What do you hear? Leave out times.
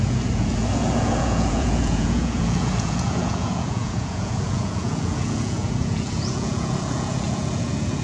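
Steady rumble of passing motor traffic.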